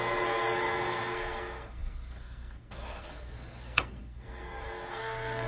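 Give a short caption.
Table-mounted router running with a steady whine as it shapes a wooden handle.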